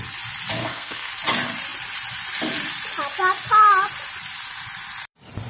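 Jerk chicken drumsticks sizzling on a hot grill grate, a steady hiss. A brief high warbling sound rises over it about three and a half seconds in, and the sound cuts out for a moment just after five seconds.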